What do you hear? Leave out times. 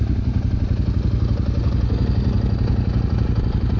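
Dual-sport motorcycle engines running close by with a steady low note.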